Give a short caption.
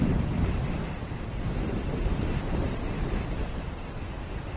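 Wind buffeting the microphone of a camera on a low-flying RC plane.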